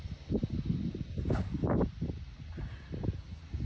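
Golf driver striking a ball off the tee: one sharp click about one and a half seconds in. Wind on the phone microphone makes uneven low rumbling gusts throughout, the loudest just after the strike.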